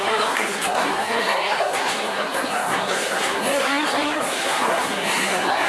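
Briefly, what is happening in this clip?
Many children's voices chattering over one another in a large, echoing hall.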